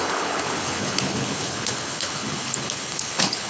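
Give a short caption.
Light rain: scattered raindrops tick sharply and irregularly, a dozen or so, over a faint steady hiss.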